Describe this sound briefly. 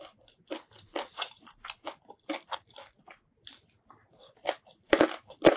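Close-miked eating sounds.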